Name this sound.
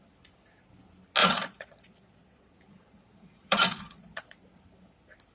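ice clinking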